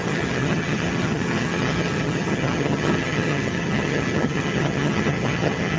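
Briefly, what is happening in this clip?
Speedboat engine running at speed, with wind buffeting the microphone.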